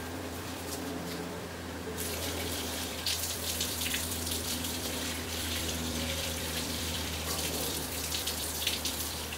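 Water running with a hissing rush that starts suddenly about two seconds in and fades near the end, over a steady low hum.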